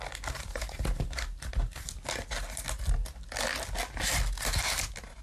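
Foil booster-pack wrappers crinkling as packs are worked loose and pulled from a packed display box, loudest about three and a half to four and a half seconds in.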